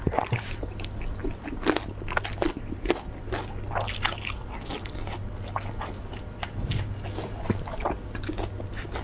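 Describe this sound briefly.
Close-miked eating: bites and chewing of sauce-glazed rolled meat.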